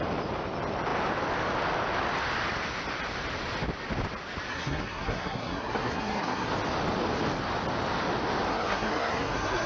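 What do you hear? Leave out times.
Wind rushing over the camera microphone of a bicycle on a fast road descent, a loud, steady rush of noise.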